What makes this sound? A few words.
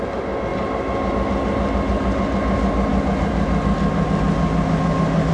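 freight train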